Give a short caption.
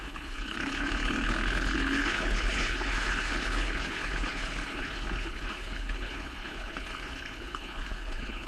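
Dirt bike engine running along a trail, heard on board with a steady low rumble.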